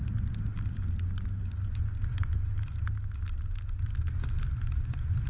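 Wind buffeting a camera microphone held at the surface of choppy water: a steady low rumble, with many small sharp ticks of water splashing and dripping against the camera.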